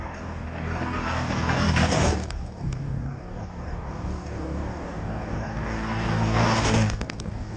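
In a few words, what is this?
vehicle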